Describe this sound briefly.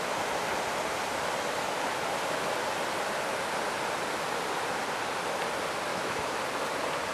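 A rocky forest brook rushing and splashing over stones.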